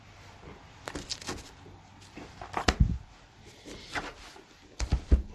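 A handful of scattered knocks and clicks from objects being handled, with heavier thumps about two and a half seconds in and again near the end.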